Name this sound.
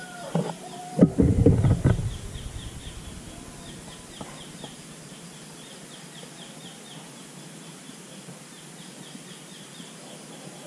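junglefowl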